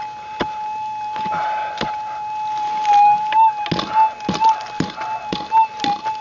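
A prospecting pick chopping into hard dirt, strike after strike, coming faster and louder in the second half. Under it a gold detector holds a steady threshold tone that warbles in pitch through the middle as the digging goes on.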